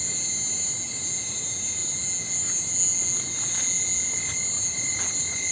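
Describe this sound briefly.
Crickets in a steady night chorus: several continuous high trills sounding together without a break.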